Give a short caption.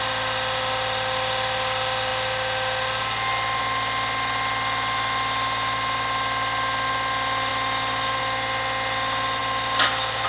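Brick lorry's engine running steadily to drive its truck-mounted hydraulic crane.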